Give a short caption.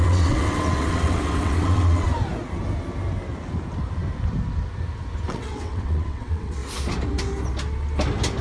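Natural-gas garbage truck with an AMREP automated side-loader arm running through a pickup. The engine revs up and down as the hydraulic arm lifts a cart, tips it over the hopper and lowers it, with sharp bangs as the cart is shaken out and knocks against the body.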